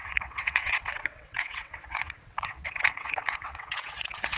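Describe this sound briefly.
Cats lapping milk from plastic tubs: a fast, uneven run of small wet clicks.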